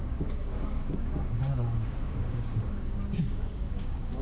Istanbul, Besşiktaş, bus waiting to get packed
If Istanbul is an organism, the streets of Istanbul are the veins of the city. Its blood pressure is very low though. The vehicles are slow and bulky, the roads are often narrow and clogged. The bus, a major corpuscle, is waiting to get entirely packed with passengers, so that all capacities are fully in use. You will find a very complex and dense cell structure in the interior of the vehicle. Once you cannot move anymore, the bus may go on its way.